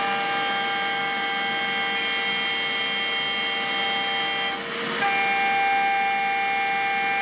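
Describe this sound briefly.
A Holex 6 mm solid-carbide four-flute end mill on a DIY CNC milling machine, cutting C45 steel at 12,000 rpm, giving a loud, steady cutting noise with whining tones.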